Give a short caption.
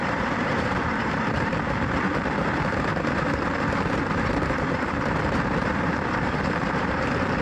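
Steady rumbling road noise from a radio-controlled car driving over pavement, picked up by a camera riding on the car, with a faint steady motor hum underneath.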